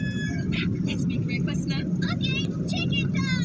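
Steady low rumble of a car's engine and tyres heard from inside the cabin while driving on a city highway. Faint snatches of a voice sit above it.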